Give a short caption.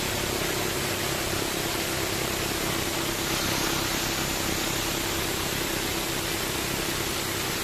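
Twin Honda 16 hp engines of a fiberglass outrigger boat running steadily at speed, under a constant rush of water and wind.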